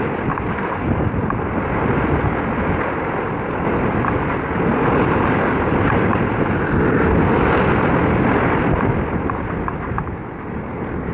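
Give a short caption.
Wind buffeting the microphone.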